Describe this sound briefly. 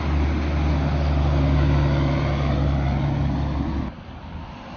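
Heavy diesel semi-truck passing in road traffic.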